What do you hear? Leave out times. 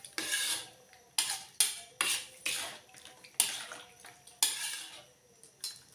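Metal ladle scraping and clanking against an aluminium wok while stirring chicken pieces in a thin soy-sauce gravy: a quick run of about a dozen strokes.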